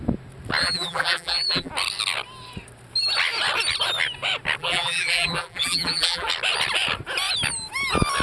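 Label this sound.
gull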